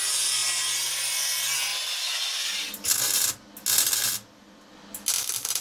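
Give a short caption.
Metalworking power tools in sequence.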